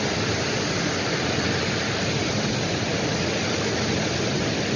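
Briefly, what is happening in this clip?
Steady rushing of a shallow stream flowing over riffles.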